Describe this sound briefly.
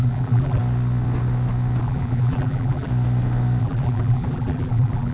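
Bajaj Boxer motorcycle's single-cylinder four-stroke engine running steadily at cruising speed, its hum holding an even pitch.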